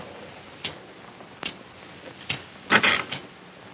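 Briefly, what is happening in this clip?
Early-1940s pinball machine in play.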